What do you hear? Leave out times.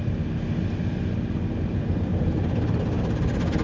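Automatic soft-touch car wash machinery heard from inside the car.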